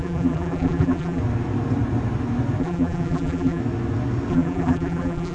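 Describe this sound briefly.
Steady low mechanical hum, even and unchanging.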